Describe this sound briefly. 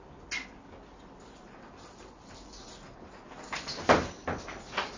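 Cats moving and playing on the floor: scattered knocks and scuffs. One sharp click comes early.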